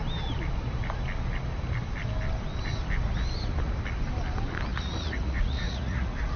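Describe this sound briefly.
Ducks on a pond quacking, mixed with short rising and falling songbird calls, over a steady low rumble.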